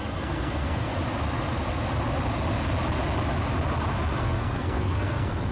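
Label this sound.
jet engine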